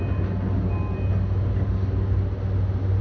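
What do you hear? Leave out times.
JR Yamanote Line electric train standing still, its onboard equipment giving a steady low hum.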